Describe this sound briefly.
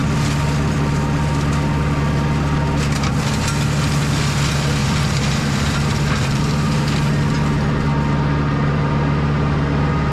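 A compact tractor's engine runs steadily under heavy load while its flail mulcher shreds dense, years-old blackberry brush.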